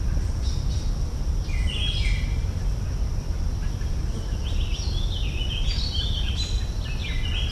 palmyra Cove July 5 2021 2
Recorded with a phone in Palmyra Cove Nature Preserve, Palmyra, NJ, USA, in July 2021. Edited with Adobe Audition.
ambiance, nature, jersey, forest, birds, USA, field-recording, new